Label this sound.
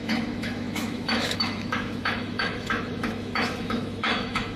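clicks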